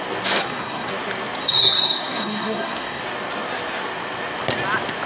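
A referee's whistle blows once, short and high, about one and a half seconds in. A sharp knock comes near the end as the penalty kick strikes the ball. Faint distant voices carry from the field throughout.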